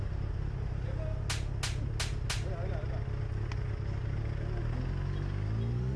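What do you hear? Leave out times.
Motorcycle running on the road with a steady low rumble and road noise.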